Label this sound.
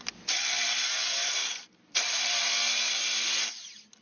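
power drill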